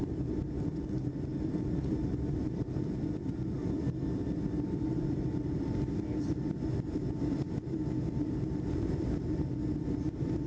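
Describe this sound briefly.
Steady jet airliner cabin noise: engine drone and rushing air heard from inside the passenger cabin, with a faint steady whine above it.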